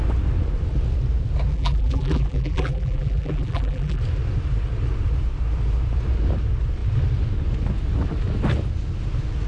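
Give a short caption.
Wind buffeting a GoPro's microphone on a moving bicycle, a steady low rumble, with a few sharp clicks and knocks scattered through it.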